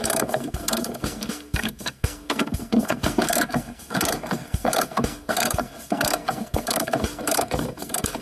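Hex-bit screwdriver backing out small hinge screws, its ratchet clicking in quick irregular runs as the handle is turned back and forth.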